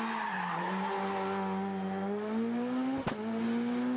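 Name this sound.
rally car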